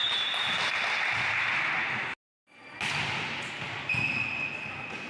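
Volleyball being played in a large echoing gym: sharp hits of the ball, one at the start and another about four seconds in, over the steady reverberant noise of players on the court. The sound cuts out completely for a moment a little before halfway.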